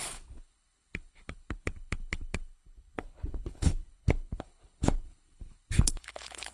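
A metal needle punching holes through a thin clear plastic cosmetic lid: a run of sharp clicks and taps, a few of them louder, with a scratchy rustle near the end.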